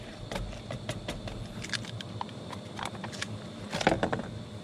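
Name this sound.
pouring liquid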